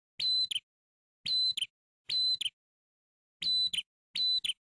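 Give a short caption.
Male ashy tailorbird calling.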